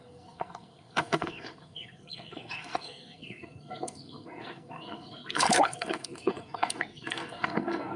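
Scattered knocks, scrapes and rustles as a hand reaches into a red plastic bucket to take out a caught snakehead fish, with a sharp knock about a second in and a louder burst of noise a little past halfway.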